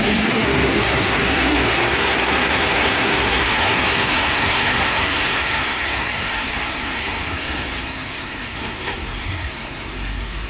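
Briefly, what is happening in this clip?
Paris Métro MP89 CC rubber-tyred train pulling out of the station and running off into the tunnel.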